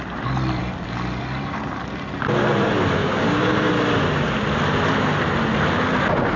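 Off-road SUV engine under load in mud, revving up and down again and again as the pitch rises and falls. The sound steps up suddenly in loudness about two seconds in.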